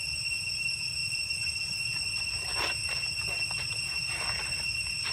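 Steady high-pitched insect drone, like crickets or cicadas, over a low rumbling background, with a few faint rustles and taps about three, four and a half and five seconds in.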